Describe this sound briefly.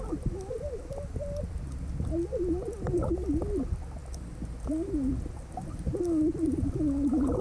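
Muffled underwater sound of water moving and gurgling around the camera.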